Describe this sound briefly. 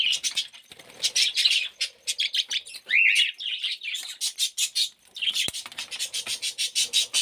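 Budgerigars chattering.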